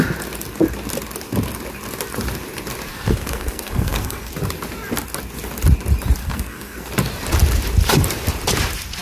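Irregular footsteps on wet stone paving, mixed with bumps from handling the camera. A crow caws once right at the start.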